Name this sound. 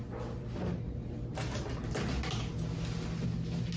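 clothes rustling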